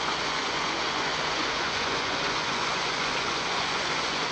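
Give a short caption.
Small waterfall rushing steadily down rocks.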